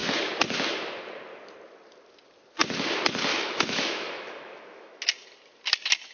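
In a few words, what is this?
shotgun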